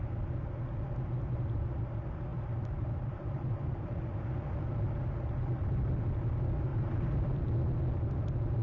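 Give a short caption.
Steady, loud low rumble of outdoor background noise picked up by the nest camera's microphone, with no distinct events.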